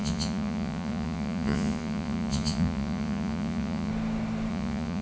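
Computer mouse button clicked twice, about two seconds apart, each click a quick press-and-release pair, over a faint, steady, low electrical hum.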